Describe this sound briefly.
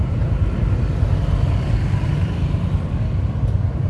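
Road traffic going past in a steady rumble.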